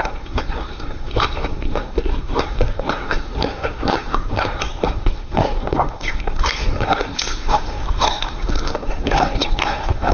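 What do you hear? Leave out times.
Close-miked chewing and biting of spicy braised meat pieces, a dense run of crisp, irregular crunches and wet mouth clicks.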